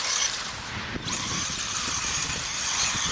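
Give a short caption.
Thunder Tiger Sparrowhawk XB RC buggy's brushless motor whining up and down with the throttle, with its bald tyres spinning and scrabbling over dry leaves and dirt.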